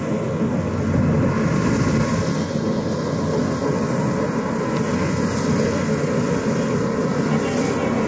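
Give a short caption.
Kubota combine harvester running as it cuts rice, a steady low engine rumble that gets louder as the machine comes closer. Wind buffets the microphone.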